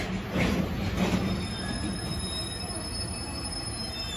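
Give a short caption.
Container freight train behind a JR Freight EF210 electric locomotive rolling slowly through the platform and coming to a stop: a steady rumble of wheels and wagons that gradually fades.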